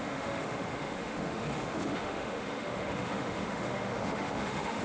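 Steady rumble of diesel bus engines running.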